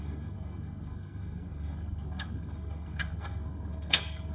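Light metal tool clicks as a wrench and socket are fitted to the propeller hub nut on a saildrive shaft, ending in one sharp metallic clink about four seconds in, over a steady low room hum.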